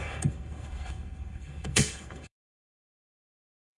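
Small plastic clicks from wiring connectors being plugged into the steering-column clock spring, with one sharp, loud click about two seconds in as a connector snaps home. The sound then cuts out abruptly.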